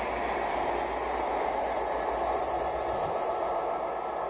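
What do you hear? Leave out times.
A locomotive approaches and passes at speed.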